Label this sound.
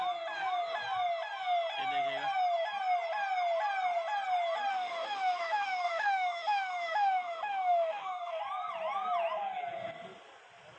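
siren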